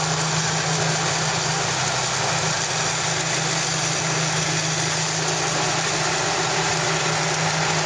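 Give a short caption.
Walk-behind flail mower running steadily as its flail rotor cuts through tall grass: a loud, even engine-and-rotor noise with a constant low hum.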